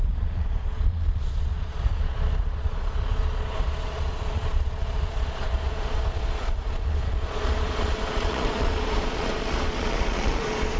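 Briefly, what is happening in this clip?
Tractor engine running steadily as it tows a heavy disc harrow through a field.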